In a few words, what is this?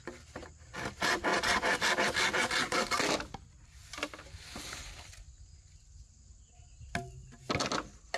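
scraping and knocking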